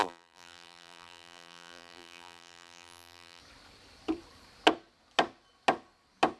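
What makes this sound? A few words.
wooden mallet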